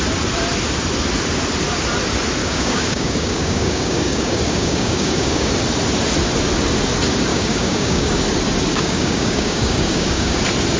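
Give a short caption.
The Rhine Falls pouring at close range: a loud, deep, steady rush of heavy falling water.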